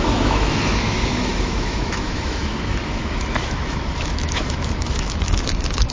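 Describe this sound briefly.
Rainy city street ambience: a steady hiss of wet traffic and rain, with wind rumbling on the action camera's microphone.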